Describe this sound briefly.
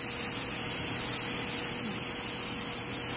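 Compressed-air paint spray gun hissing steadily as it sprays paint onto wicker furniture.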